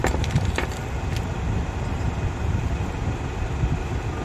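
Three light clicks of small metal starter-motor parts being handled, all in the first second and a half, over a steady low background rumble.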